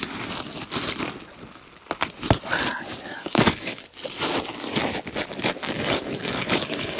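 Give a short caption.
Wood-chip mulch being scooped and spread on soil: an irregular crackling and rustling.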